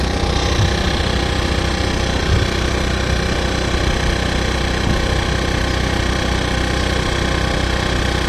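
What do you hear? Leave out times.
Car engine idling steadily, heard from inside the cabin.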